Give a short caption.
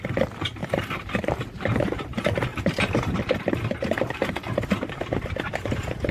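Hoofbeats of a pair of harnessed horses on a sandy track, a quick irregular clatter mixed with harness jingling and the carriage rattling over a low rumble.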